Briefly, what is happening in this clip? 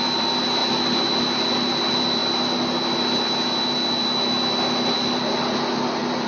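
Monolayer blown film extrusion line running: a steady drone of motors and moving air with a constant high-pitched whine.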